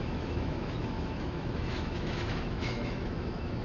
A&W, Calgary, AB, Canada - A&W